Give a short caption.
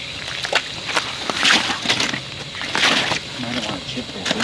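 Broken ice chunks and slush splashing and knocking in a hole cut through lake ice as it is worked by hand, in a string of short irregular bursts, with faint murmured voices.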